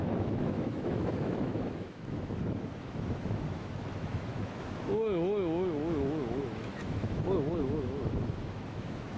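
Strong wind buffeting the microphone over heavy surf breaking on the rocks below. About halfway through, a warbling, wavering tone sounds twice over the wind.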